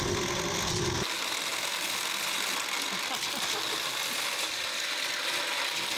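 Battery-powered booster motor of a toy car race track whirring, with a low, evenly pulsing hum. The low hum cuts off about a second in, leaving a thinner steady whir.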